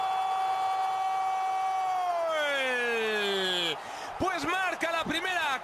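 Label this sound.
commentator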